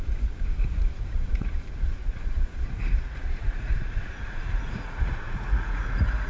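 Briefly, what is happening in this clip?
Wind buffeting the microphone of a camera on a moving tandem bicycle: an uneven low rumble with a few light knocks from the ride.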